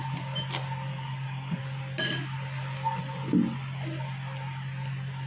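A metal spoon clinks once against a glass bowl of gram flour about one and a half seconds in, followed by a softer knock a little later, over a steady low hum.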